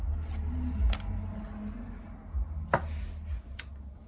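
Pokémon trading cards being handled by hand: faint rustling with a few light clicks as a card is moved aside, over a low steady hum.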